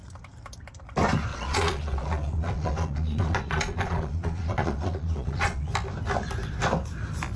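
A thin stream of diesel trickling from the fuel filter's water drain into a plastic drain pan. About half a second in, a louder steady low noise starts, with many small clicks and knocks through it.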